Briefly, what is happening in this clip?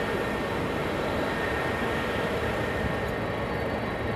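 KC-10 Extender's three turbofan engines running at takeoff power as the tanker rolls down the runway and lifts off, a steady jet roar with a whining tone.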